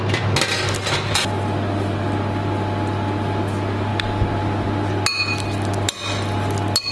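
Steady electric hum of a running kitchen appliance, with a few clicks and knocks in the first second and several abrupt breaks in the second half.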